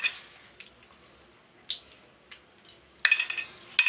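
Peanuts being shelled by hand: faint cracks of shell, and kernels dropping into a stainless-steel bowl with short metallic clinks, one at the start and two louder ones near the end.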